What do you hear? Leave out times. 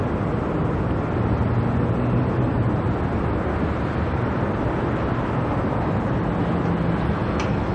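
Steady rumble of electric suburban trains and city traffic.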